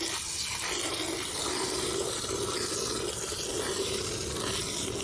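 Cow being hand-milked: jets of milk squirting from the teats into a metal bucket already holding foamy milk.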